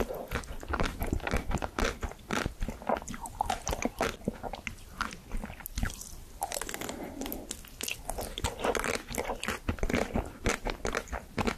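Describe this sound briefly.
Close-up crunchy bites into a white-coated ice cream bar, the hard coating crackling, with chewing throughout.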